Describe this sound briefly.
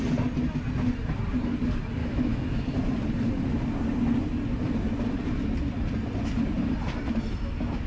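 Passenger train noise: a steady low hum over rumbling running noise.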